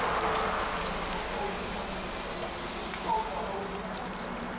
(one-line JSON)
{"title": "Vytauto pr., Kaunas, Lithuania - Dry leaves rustling along pavement", "date": "2021-04-22 12:27:00", "description": "Traffic, pedestrian footsteps, wind moving dry leaves along the pavement. Recorded with ZOOM H5.", "latitude": "54.89", "longitude": "23.93", "altitude": "31", "timezone": "Europe/Vilnius"}